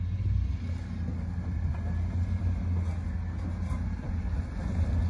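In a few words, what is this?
SUV engine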